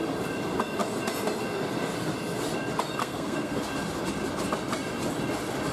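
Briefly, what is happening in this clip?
Double-stack intermodal freight train rolling through a grade crossing: a steady loud rumble of the cars with wheels clicking and clacking over rail joints and the crossing. A steady high ringing tone runs over it.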